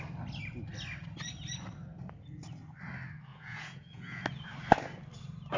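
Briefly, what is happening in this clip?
Crows cawing and small birds chirping, with a few sharp knocks of a hard cricket ball.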